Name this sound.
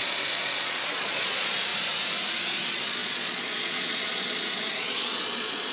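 gas torch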